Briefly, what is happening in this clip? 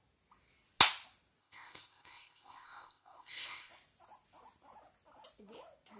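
Close-up ASMR mouth sounds into an earbud-cable microphone: soft clicks, smacks and brief murmurs.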